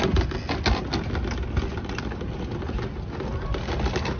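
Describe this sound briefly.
Hoverboard-powered kids' go-kart rolling over textured stamped concrete.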